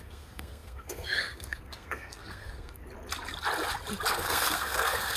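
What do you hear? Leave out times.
Pool water splashing and sloshing in irregular bursts as a child plunges under and moves about in a small above-ground pool.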